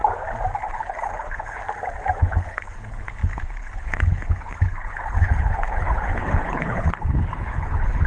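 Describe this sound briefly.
Shallow surf recorded underwater: a muffled, constant low rumble of moving water.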